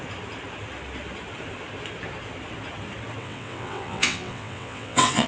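Sugar syrup with watermelon-rind pieces simmering in an aluminium kadai on a gas burner: a steady low hiss and bubbling. There are two sharp knocks near the end, and then the sound cuts off abruptly.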